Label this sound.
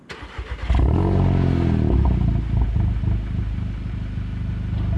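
car engine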